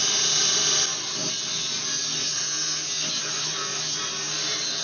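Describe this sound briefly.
Belt sander running steadily while the edge of a carbon fibre sheet is ground against its belt: a motor hum under a grinding hiss.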